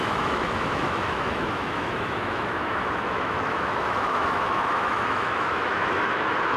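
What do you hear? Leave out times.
Airbus A321's IAE V2500 jet engines at takeoff thrust: a steady rushing jet noise that swells slowly as the airliner climbs out.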